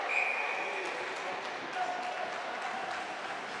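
A referee's whistle blows once, a short steady shrill note, a fraction of a second in, stopping play. Underneath is hockey-rink ambience with a few light stick or skate knocks and indistinct voices.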